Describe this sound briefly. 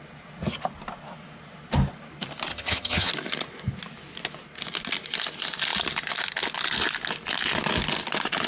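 A 2020 Donruss football card box being torn open and its pack wrappers torn and crinkled: rustling, tearing paper and plastic in bursts.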